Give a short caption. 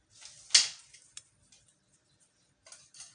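Plastic packing strap being handled and cut to length.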